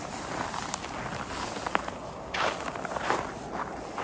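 Footsteps crunching on packed snow, with about three louder crunches in the second half.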